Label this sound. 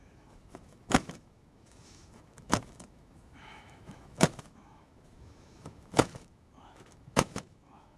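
hole punch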